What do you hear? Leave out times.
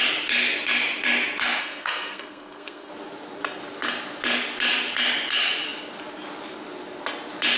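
Hand hammer striking a rounded-edge drift driven down inside a cylinder liner of a Perkins AD3.152 diesel engine block, working loose a liner that is coming out harder than usual.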